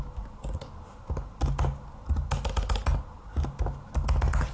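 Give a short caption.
Typing on a computer keyboard.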